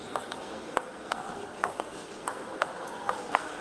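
Table tennis rally: the ball clicking back and forth off the rackets and the table, about two to three sharp hits a second. A brief high squeak sounds at the very start.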